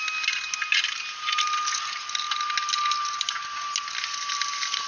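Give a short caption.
Small metal parts of a Stanley Bailey No.5 hand plane clicking and clinking as they are handled and screwed back together, with a screwdriver turning the screws.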